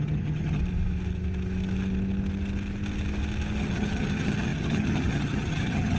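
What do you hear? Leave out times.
Lotus Elise's four-cylinder engine running hard at track speed.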